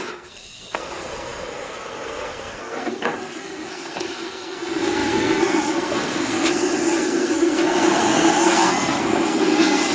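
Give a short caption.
Cardboard rustling and tearing and short knocks as charcoal briquettes are dropped into wire baskets set in metal buckets.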